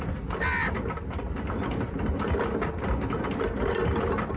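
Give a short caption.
Stationary flywheel engine of a farm irrigation pump running with a rapid, even chugging beat.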